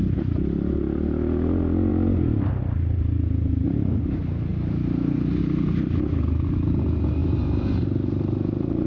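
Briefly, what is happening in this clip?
Kayo T4 250 dirt bike's single-cylinder four-stroke engine running as it is ridden off-road, the revs rising and falling with the throttle.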